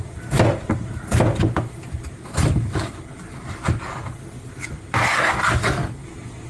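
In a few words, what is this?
kitchen knife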